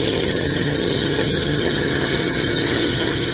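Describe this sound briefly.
Two-stroke 32.6 cc petrol engine of a Forestwest BM11116 multi-tool with the string-trimmer head fitted, running steadily at speed while trimming grass.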